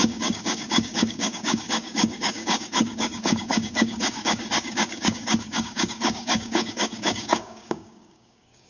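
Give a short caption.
Carrot being grated on a stainless steel box grater.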